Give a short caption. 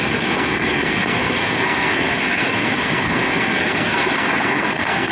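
Coal train's freight cars rolling past at close range: a steady rumble of steel wheels on rail with clickety-clack from the wheels over the track.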